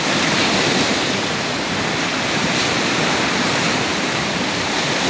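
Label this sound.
waves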